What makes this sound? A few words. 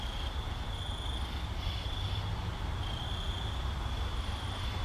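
trilling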